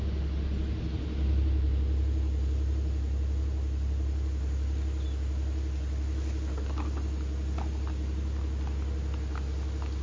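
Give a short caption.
Steady low rumble of a JCB digger's diesel engine running in the distance.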